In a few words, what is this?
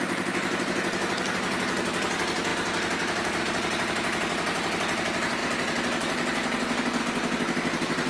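motorcycle engine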